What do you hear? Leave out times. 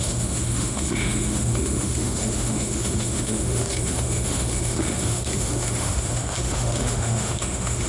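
Cat chewing and licking at a slice of watermelon: scattered faint clicks and smacks.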